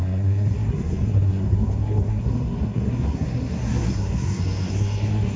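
Inside a moving car's cabin: a steady low engine and drivetrain hum with road and tyre noise, picking up a higher hiss partway through.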